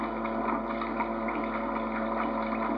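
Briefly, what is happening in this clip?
A small motor running steadily, a constant hum with a fast flutter.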